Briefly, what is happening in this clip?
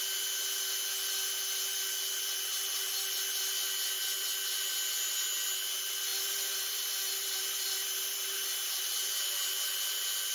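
Small handheld rotary tool (Dremel-type) running at a steady speed, its fine bit sanding along the carved edges of a wooden board. A constant high motor whine mixed with grinding hiss.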